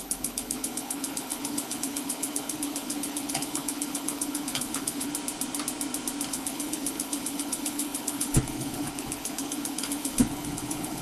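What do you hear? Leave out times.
Ridgid 18-volt hybrid propane forced-air heater starting up: its battery-driven brushless fan starts to hum, and the igniter clicks rapidly and evenly, the heater's click-click-click when the on button is pressed.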